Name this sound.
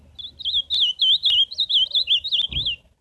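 grosbeak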